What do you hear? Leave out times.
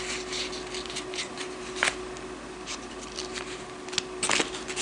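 White printer paper being folded and creased by hand: soft rustles and short crisp crackles.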